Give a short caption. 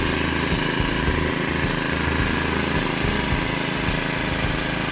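Small petrol engine on a shallot-watering machine running steadily at working speed, driving its water pump, with the constant hiss of water spraying from the nozzles.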